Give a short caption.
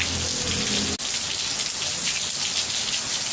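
Steady rain falling on a wet tiled floor, many small drops splashing on the tiles at an even, unchanging rate.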